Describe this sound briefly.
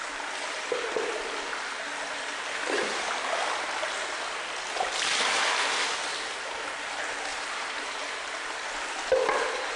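Steady rush of running water, fading in and out, with two brief louder surges and a few light knocks.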